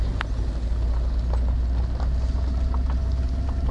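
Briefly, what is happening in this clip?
Car engine running and low road rumble heard from inside a moving car, with a steady hum and scattered light clicks.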